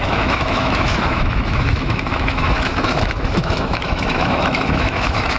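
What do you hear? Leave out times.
Mountain bike (a Giant Talon 1 hardtail) descending a dry dirt and stone trail: tyres rolling and crunching over loose ground, the bike rattling over the bumps, and wind rushing on the camera microphone, all steady and loud throughout.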